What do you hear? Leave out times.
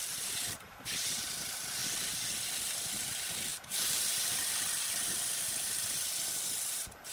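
Sandpaper pressed against a wooden vase spinning on a lathe: a steady rushing hiss of abrasive on wood, with a faint steady tone underneath.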